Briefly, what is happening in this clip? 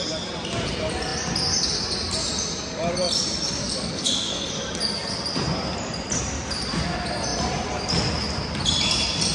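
Basketball game on a hardwood gym court: sneakers squeaking over and over, the ball bouncing, and players' and spectators' voices calling out.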